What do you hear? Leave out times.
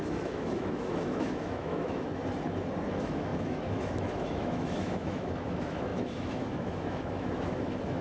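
Railway coach rolling on track, heard from inside the car: a steady wheel-on-rail rumble with occasional clicks as the wheels pass over rail joints and points.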